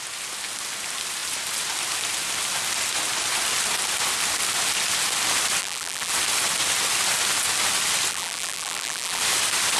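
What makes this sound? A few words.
rain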